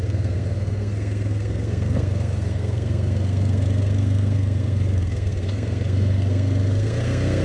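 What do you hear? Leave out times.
ATV engine running steadily as the four-wheeler rides along, a low drone with a faint whine over it.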